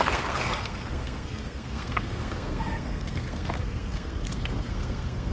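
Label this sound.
water splashing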